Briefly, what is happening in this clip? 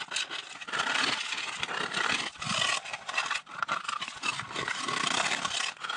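A few light clicks and taps.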